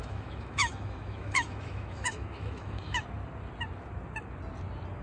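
A goose honking seven times in a steady series, about one call every three-quarters of a second, the calls growing fainter in the second half. A steady low rumble runs underneath.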